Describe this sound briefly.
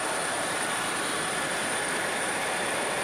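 Helicopter cabin noise in fast forward flight: a steady rushing drone with a constant high-pitched whine running through it.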